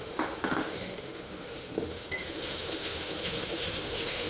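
Tomato paste and spice masala frying in hot oil in a metal pot, sizzling while a steel spoon stirs and scrapes through it. The sizzle grows louder a little over two seconds in.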